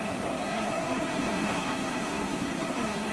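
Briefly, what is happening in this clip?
Scania DC13 six-cylinder diesel engine of a self-propelled drum wood chipper running steadily with no wood being fed, with a steady whine of several tones over the engine noise.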